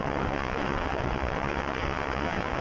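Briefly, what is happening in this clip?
Storm wind and driving rain, a steady rushing noise on the microphone.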